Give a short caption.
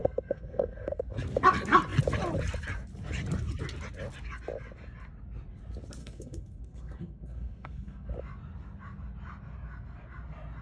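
French bulldogs playing rough: dog vocal noises mixed with scuffling of paws and bodies.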